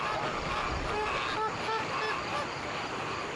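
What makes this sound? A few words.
bird flock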